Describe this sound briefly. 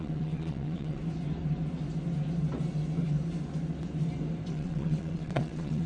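Steady low hum over a constant background din.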